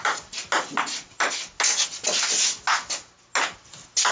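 Table tennis rally: the ball clicking off the paddles and bouncing on the table, about a dozen sharp taps in a quick, uneven rhythm, with a brief pause a little past three seconds in.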